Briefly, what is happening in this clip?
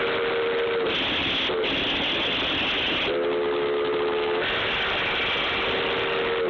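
Steam locomotive whistle blowing a low chord in blasts.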